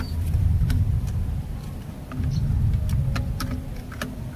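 Light, irregular clicks and taps of plastic and metal laptop parts as a motherboard is handled and pressed into an opened laptop chassis, about eight in all, over a steady low rumble.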